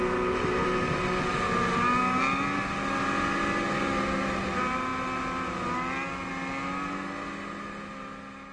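Several sport-bike engines running and revving, their pitches rising and falling as riders hold wheelies. The sound fades out over the last two seconds.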